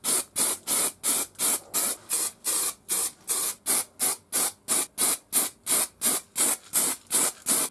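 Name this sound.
spray can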